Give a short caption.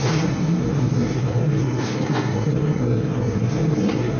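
Galvanized sheet-metal duct pieces handled and slid on a plywood workbench: a series of short scrapes and rattles.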